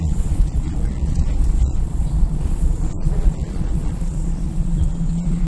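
Steady outdoor background noise: a low rumble with a faint, steady high-pitched tone above it.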